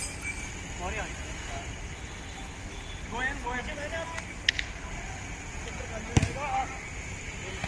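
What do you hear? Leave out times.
Footballers' scattered shouts and calls during a game, with sharp knocks of the ball being kicked several times, over a steady low background hiss.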